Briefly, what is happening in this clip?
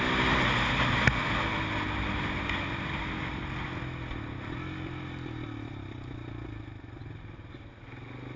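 A sport quad (ATV) engine runs under throttle on a dirt track. Its pitch climbs and drops again and again as the rider accelerates and shifts.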